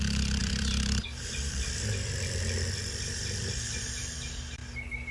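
A sleeping dog snoring deeply in long breaths, the loudest snore in about the first second and softer ones after.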